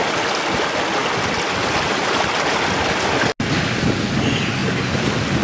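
Water rushing and splashing along the hull of a yacht moving under way through calm sea, with wind on the microphone. The sound drops out for an instant just under three and a half seconds in.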